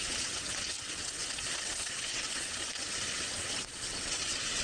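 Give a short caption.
Food sizzling in a hot cast-iron pan: a steady frying hiss with scattered small pops.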